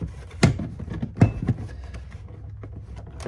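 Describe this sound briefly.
Door trim panel being pulled straight up by hand: several sharp clicks and knocks as its retaining clips pop loose.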